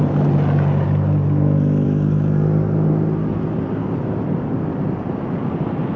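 An engine or machine running with a steady low hum, which fades after about three and a half seconds, leaving a dull background noise.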